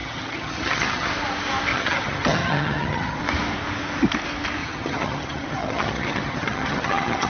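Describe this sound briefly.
Ice hockey play in a rink: skate blades scraping and carving on the ice, with sharp knocks of sticks and puck and a few heavier thuds.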